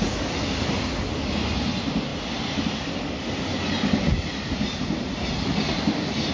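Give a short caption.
JR Freight EF210 electric locomotive and its container freight train passing close by at speed.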